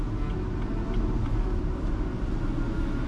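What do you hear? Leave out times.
Car driving: a steady, loud low rumble of engine and road noise.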